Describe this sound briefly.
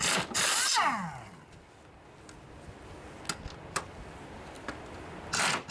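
Air impact wrench running in short bursts on the mower's engine mount bolts, its whine falling away as it spins down after each burst.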